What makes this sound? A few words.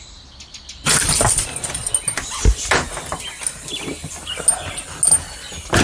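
birds, door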